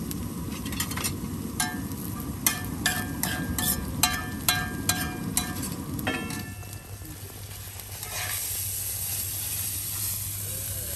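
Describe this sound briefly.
A metal spatula clanking and scraping on a large flat griddle as eggs fry in oil, with many sharp, briefly ringing clinks over a steady sizzle.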